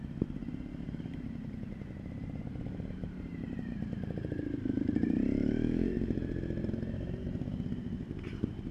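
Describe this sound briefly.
A trials motorcycle engine revving and blipping up and down as the bike is ridden over rocks.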